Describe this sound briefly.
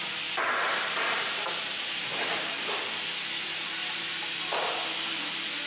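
Handling knocks and clicks as a plastic side handle is fitted onto an extrusion welder.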